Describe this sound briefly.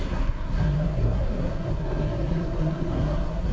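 Foden Mk 6 two-stroke diesel engine of a 1967 Foden S21 eight-wheel lorry, heard from inside the cab while driving on the road. The engine note steps to a new pitch several times as gears are changed.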